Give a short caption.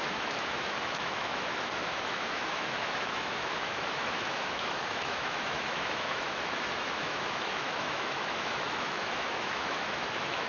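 Steady rain falling on leaves, an even hiss with now and then a single louder drop.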